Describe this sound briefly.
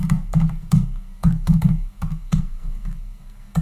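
Typing on a computer keyboard: a fast run of key clicks.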